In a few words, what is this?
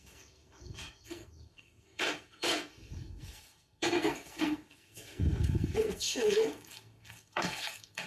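cutlery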